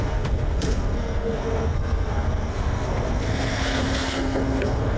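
Wind buffeting a foam-covered external microphone, a steady low rumble, with one sharp click about a second in.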